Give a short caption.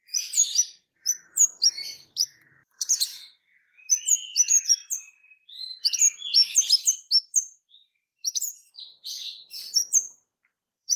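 A kemade songbird calling a quick string of sharp, high 'cit' chirps, with short runs of twittering between them.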